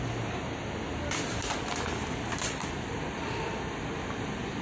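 A handful of sharp light clicks, about six within a second and a half, from small objects being handled, over a steady background hiss.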